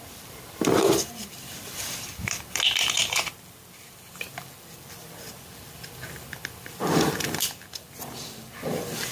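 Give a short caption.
Handling noises from a baitcasting reel: scattered clicks, taps and rubbing of its plastic and metal parts as the spool is fitted back into the frame.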